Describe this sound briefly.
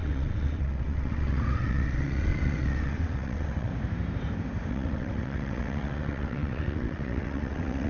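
Honda CB300F motorcycle's single-cylinder engine running on the move, its pitch rising and falling several times as it speeds up and eases off, over a steady low rumble of road noise.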